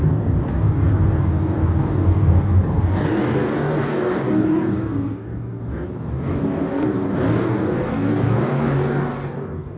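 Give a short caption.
Monster truck engines revving hard and racing, loud and rising and falling in pitch.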